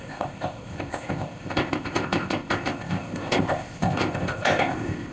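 Kitchen utensil clicking and scraping irregularly against cookware while cream is stirred a little at a time into melting chocolate, with the sharpest clicks near the end.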